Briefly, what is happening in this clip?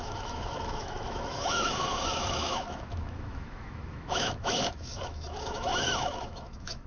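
Radio-controlled rock crawler's brushless motor and drivetrain whining in stop-start throttle bursts that rise and fall in pitch, with the tyres scrabbling and scraping on rock as it climbs.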